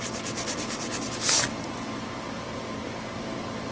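Glitter wax crayon scribbling on a journal page in quick back-and-forth strokes, a scratchy rubbing that ends in one longer, louder stroke about one and a half seconds in and then stops. The glitter in the crayon makes it drag strangely across the paper.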